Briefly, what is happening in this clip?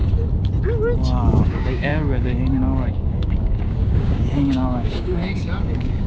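Low, steady rumble of wind and water around a small inflatable boat.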